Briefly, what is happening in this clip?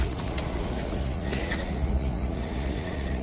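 Steady high chorus of insects in the trees, running on without a break. Underneath are a low rumble and a few light knocks from walking and handling the phone.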